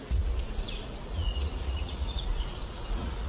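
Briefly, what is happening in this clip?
Forest ambience with small birds chirping and twittering on and off, many short high calls.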